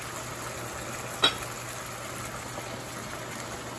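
Shrimp scampi broth of white wine and lemon juice simmering steadily in a frying pan on high heat, with one sharp click about one and a half seconds in.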